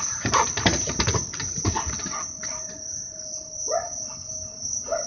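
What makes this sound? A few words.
dog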